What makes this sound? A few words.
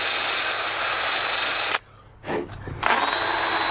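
drill wire brush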